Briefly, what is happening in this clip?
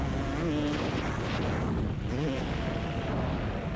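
Dirt bike engine revving up and down as it is ridden, under heavy wind rush on the helmet microphone.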